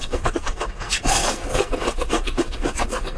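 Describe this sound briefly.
Close-up crunching and chewing of crispy fried pastry rolls.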